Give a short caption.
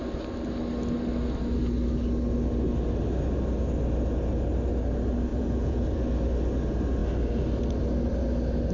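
A steady engine hum with a low rumble.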